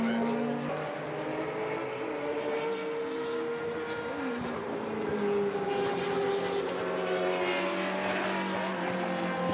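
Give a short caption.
Ford Cosworth DFL 90° V8 of a Tiga GC289 Group C2 race car running at high revs on track.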